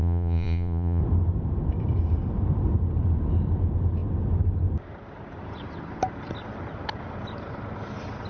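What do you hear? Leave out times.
Steady low rumble of road and engine noise inside a moving car's cabin.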